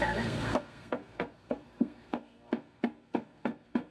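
Cleaver chopping barbecued pork (char siu) on a round wooden chopping block: a run of about a dozen sharp chops, roughly three a second. The chops start under a second in, just as loud background noise cuts off.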